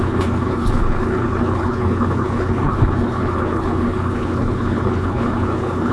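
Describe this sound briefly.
Steady low electrical hum.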